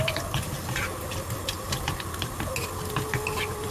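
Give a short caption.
Wooden spoon stirring a thick stew of diced potatoes in an earthenware pot: soft, irregular scrapes and clicks of wood against the clay, over a low steady hum.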